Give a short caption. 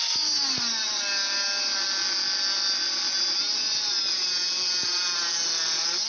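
Angle grinder fitted with a thick disc cutting into aluminium plate. Its whine sags and recovers in pitch as the disc loads up in the cut.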